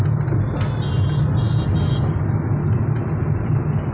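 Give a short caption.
Steady in-cabin drone of a Hyundai Grand i10 Nios cruising at about 46 km/h, engine and tyre noise together, the engine freshly rebuilt and on its road test.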